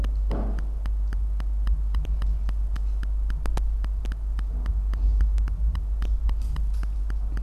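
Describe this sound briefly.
Lego pieces being handled and pressed together.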